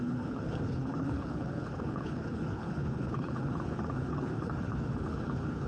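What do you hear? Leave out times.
Steady running noise of a Daegu Metro Line 3 straddle-beam monorail car heard from inside the cabin while travelling between stations: its rubber tyres and drive rumbling on the guideway.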